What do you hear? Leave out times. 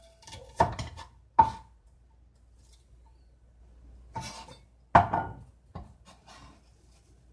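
A kitchen knife knocks on a wooden cutting board while slicing onion, and a ceramic bowl clatters as sliced onion is scraped into it with the blade.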